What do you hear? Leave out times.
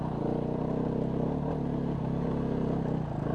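Dirt bike engine running under throttle.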